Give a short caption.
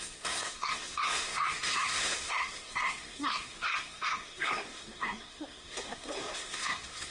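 Domestic fowl calling.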